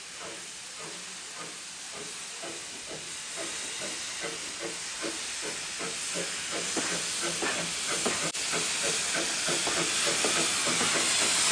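Steam locomotive working a train, its exhaust chuffing in a steady rhythm over a hiss of steam, growing steadily louder.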